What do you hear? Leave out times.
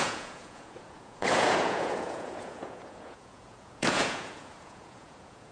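Consumer fireworks going off.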